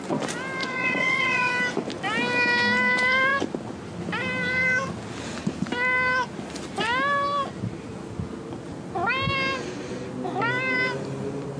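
Domestic cat giving a run of about seven loud, drawn-out greeting meows, each rising in pitch at the start and then holding, with short pauses between them.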